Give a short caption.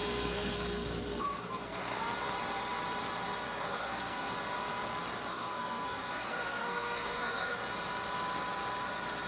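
Bandsaw running and cutting through an inch-and-a-half-thick ash board: a steady motor hum under a whine from the blade that drops in pitch several times.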